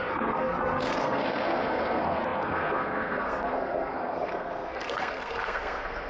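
Water lapping and splashing, with a couple of sharper splashes.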